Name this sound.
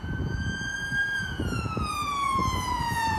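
ambulance siren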